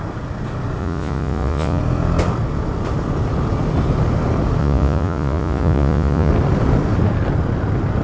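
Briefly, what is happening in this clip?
KTM Duke 250's single-cylinder engine running under way, its note rising and falling as the rider accelerates and eases off, with wind rushing over a chest-mounted camera's microphone.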